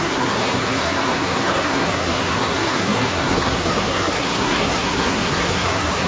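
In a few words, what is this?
stream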